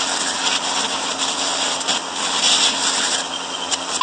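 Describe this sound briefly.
Bench buffing machine running, its cloth buffing wheels spinning with a steady whirring hum while a bar of white diamond polishing compound is pressed against the left wheel.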